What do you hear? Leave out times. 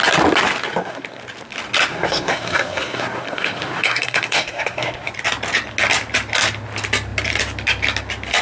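Toy packaging being worked open by hand and with scissors: an irregular run of crinkling, clicks and scrapes.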